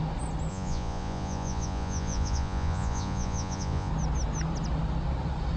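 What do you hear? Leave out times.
Small songbirds calling with short, high, quick chirps, scattered singly and in little runs, over a steady low hum.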